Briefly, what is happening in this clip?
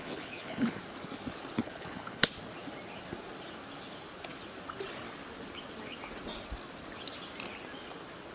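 Shallow stream water running, with scattered splashes and a handful of sharp knocks at irregular moments as a man wades and feels among the rocks for fish by hand.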